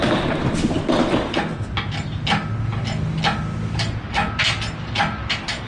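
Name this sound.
metal clicking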